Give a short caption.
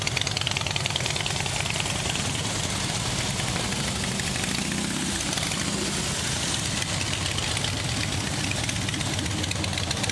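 Several motorcycle engines, many of them Harley-Davidson V-twins, running at low revs as the cruiser bikes ride slowly past one after another: a steady, uneven, loud low pulsing.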